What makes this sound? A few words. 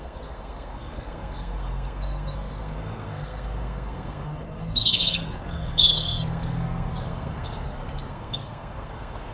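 bird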